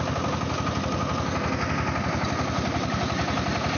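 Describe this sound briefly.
Small clay wire-cut brick machine running as it extrudes a column of clay, a steady mechanical drone with a fast, even pulse.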